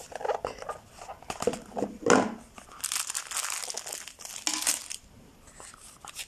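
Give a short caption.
Cardboard box and paper packaging being opened and handled by hand.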